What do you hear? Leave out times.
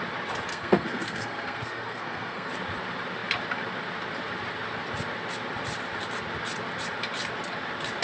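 An onion being peeled and sliced on a boti, a curved blade fixed upright on a wooden base: scattered soft cuts and small taps as pieces drop onto a steel plate, over a steady background hiss.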